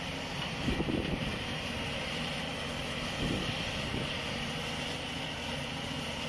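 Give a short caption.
Hyundai HX360 crawler excavator's diesel engine and hydraulics working steadily as it digs into a dirt pile and swings. Several clanks and knocks from the bucket and boom come through it.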